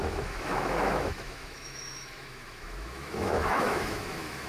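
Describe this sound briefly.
Mercedes-Benz Sprinter van's engine running under load as the van is winched out of the ditch.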